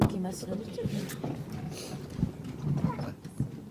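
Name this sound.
cough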